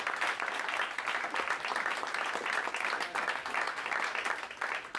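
Audience applauding after a comedian's set, fading away near the end.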